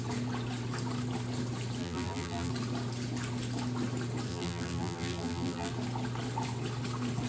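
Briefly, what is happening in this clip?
Washing machine running with water flowing through it over a steady low motor hum.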